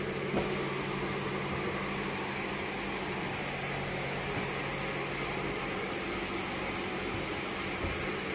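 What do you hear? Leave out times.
Steady machine drone, a constant low hum with a fixed pitch, with a few dull knocks of cardboard cartons being handled.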